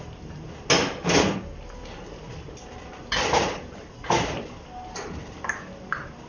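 A whisk stirring a liquid mixture in a pot, knocking and scraping against the pot's sides in a series of short bursts.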